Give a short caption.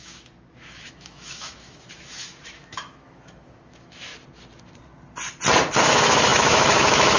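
Power tool in a few short bursts.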